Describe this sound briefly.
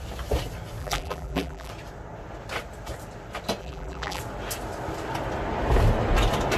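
Tools and clutch parts being handled: a few scattered light clicks and knocks.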